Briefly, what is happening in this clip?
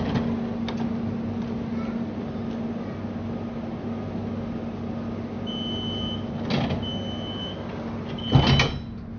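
Interior of a DUEWAG B80D light-rail car standing at a stop, with a steady electrical hum.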